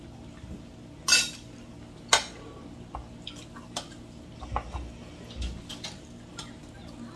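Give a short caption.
Spoons clinking and scraping against bowls and plates as people eat: scattered light clicks.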